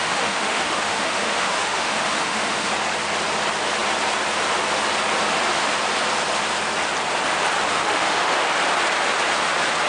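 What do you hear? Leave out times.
A boat's diesel engine drones steadily.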